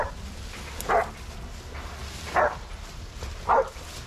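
A dog barking: four single barks, about a second or so apart.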